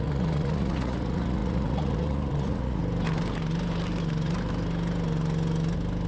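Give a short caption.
Mini excavator's small engine running steadily under digging load, its pitch shifting up and down now and then.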